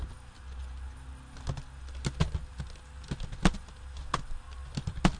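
Computer keyboard typing: single key clicks at a slow, uneven pace, over a low steady hum.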